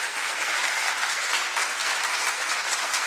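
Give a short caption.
Crowd applause.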